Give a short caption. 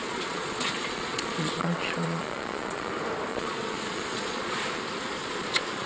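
Honeybee colony buzzing steadily: the dense hum of many bees on the combs of an opened hive.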